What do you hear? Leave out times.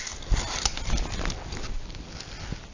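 A shower curtain hook being worked onto a tension rod and closed: scattered clicks and small rattles, with the curtain rustling and a few dull bumps of the rod being handled.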